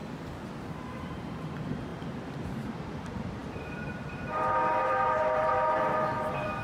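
A vehicle horn sounds once, held for about two seconds starting around four and a half seconds in, over steady city street traffic noise.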